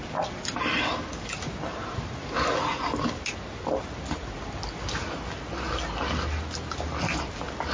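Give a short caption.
Close-miked wet mouth sounds of a person eating fufu with ogbono soup by hand: chewing and lip-smacking, with irregular sharp smacks and clicks.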